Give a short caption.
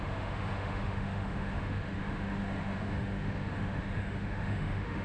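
2020 Yamaha SMax scooter's 155 cc single-cylinder engine running steadily at cruising speed, with road noise.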